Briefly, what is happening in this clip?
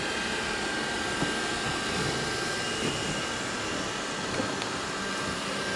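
Robot vacuum cleaner running across a parquet floor: a steady whirring hiss with a thin high whine and a few faint clicks.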